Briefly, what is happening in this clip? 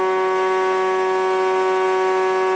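ND 63 thickness planer running with a steady whine made of several layered tones.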